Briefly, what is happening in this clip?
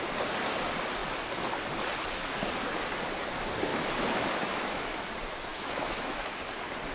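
Rough sea surf breaking and surging against a concrete seawall.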